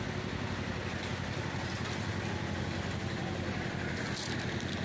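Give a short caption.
Steady low hum of distant city traffic.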